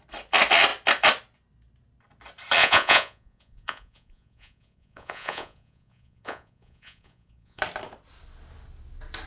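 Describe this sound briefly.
Large plywood sheets scraping as they are shifted and flipped over.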